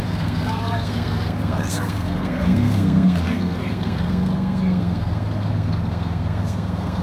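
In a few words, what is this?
car engine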